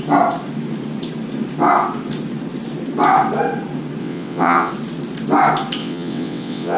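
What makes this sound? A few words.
dog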